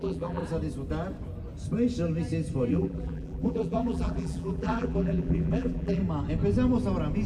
Madrid, subway, line - man sining new york, new york
one of many subway performers entertaining passengers with frank sinatra's "new york, new york".
30 November 2014, 12:15